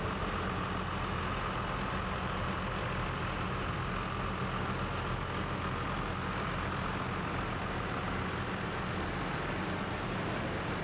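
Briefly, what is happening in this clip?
Tractor engines running steadily.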